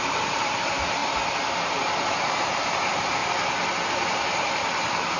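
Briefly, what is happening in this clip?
Sawmill machinery running steadily: an even, continuous mechanical noise with a faint steady tone underneath. It does not rise or fall, which suggests the saw is running without cutting.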